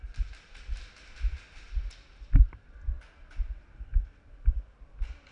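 Footsteps of a person moving quickly over a grit- and debris-covered concrete floor: low thuds about two a second, each with a scrape and crunch of grit, with gear rustling. One sharper, louder knock about two and a half seconds in.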